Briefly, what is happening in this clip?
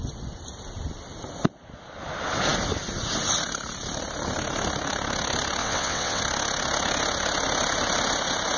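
Scrap APCP (ammonium perchlorate composite propellant) burning unconfined on the ground.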